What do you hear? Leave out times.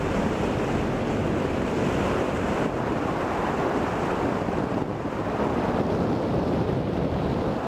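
Wind noise from the airflow of a hang glider in flight, rushing over the microphone of a camcorder taped to the glider's control bar.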